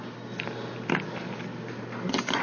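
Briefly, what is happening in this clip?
A series of irregular sharp clicks and knocks, eight or nine in all.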